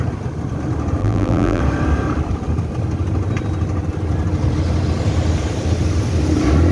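Small outboard motor running steadily at speed while towing, its low hum the loudest sound, with water rushing past the boat's hull.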